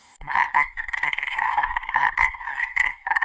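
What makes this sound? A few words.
squirrel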